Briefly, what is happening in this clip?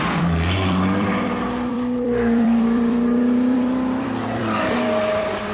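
Several Ferrari sports cars, among them a V8 F430 and a V12 599, accelerating past one after another, each engine revving up in rising climbs with drops between gears. The sound swells and fades as each car goes by.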